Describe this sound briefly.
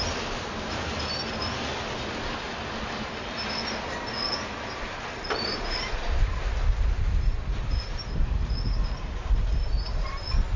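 Freight train rolling past.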